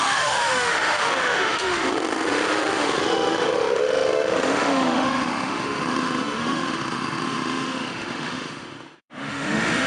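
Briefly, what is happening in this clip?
Honda CR125 two-stroke motocross engines with full Pro Circuit exhausts, revved hard again and again, the pitch shooting up and falling back in quick sweeps.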